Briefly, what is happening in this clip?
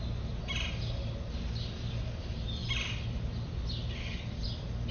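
Birds chirping.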